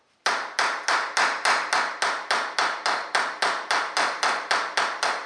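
Hand hammer blows on masonry, a fast, even run of sharp knocks, between three and four a second, starting about half a second in.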